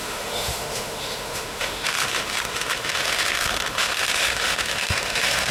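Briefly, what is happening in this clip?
A Lay's potato chip packet crinkling and crackling as a hand rummages in it for chips.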